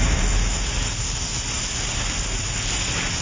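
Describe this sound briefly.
Butler Newall CNC strut grinder's wheel grinding a rotating metal shaft: a steady, loud hiss over a low running rumble.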